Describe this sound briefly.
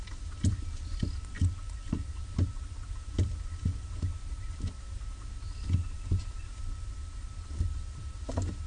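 Irregular soft clicks and knocks inside a wooden barn owl nest box over a low rumble and a faint steady high whine.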